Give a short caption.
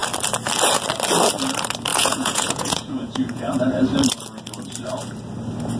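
Trading-card pack wrapping being torn open and crinkled by hand.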